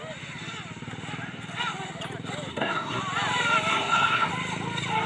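An electric RC speedboat's motor whine growing louder as the boat runs across the lake, with a steady higher whine clearest in the second half. People talk in the background.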